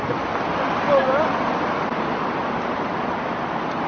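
Steady road traffic noise from cars passing on a city street, with a brief voice fragment about a second in.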